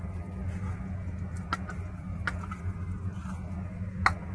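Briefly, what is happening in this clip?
Metal spoon stirring and folding a wet minced-shrimp mixture in a stainless steel bowl.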